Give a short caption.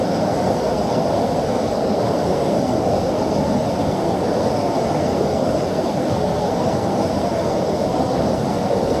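Whitewater rushing steadily over a multi-tiered rock ledge waterfall on a creek.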